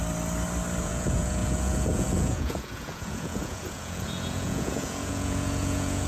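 Auto-rickshaw engine running with road noise from inside the moving vehicle. It eases off for a moment about two and a half seconds in, then picks up again.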